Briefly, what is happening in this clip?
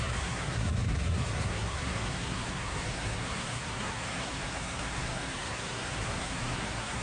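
Steady rain falling.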